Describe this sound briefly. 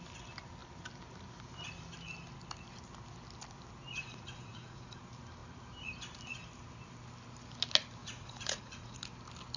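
Dog chewing a raw chicken leg quarter: wet gnawing with scattered sharp cracks and crunches of bone.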